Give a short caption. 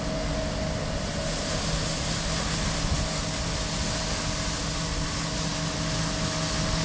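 A 2013 John Deere combine harvesting wheat with a MacDon FlexDraper header.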